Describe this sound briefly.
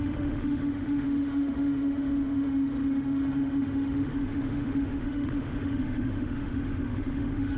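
Bicycle rolling along a paved road: a steady, unchanging hum over a low, uneven rumble of tyre and wind noise.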